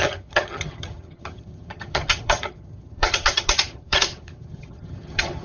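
A telephone being dialed: short runs of rapid clicks, in several groups with pauses between them.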